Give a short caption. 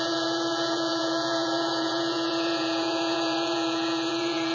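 Wood-Mizer WM4500 industrial band sawmill running: a steady hum and whine from the saw head over a hiss of the band blade cutting through a squared timber.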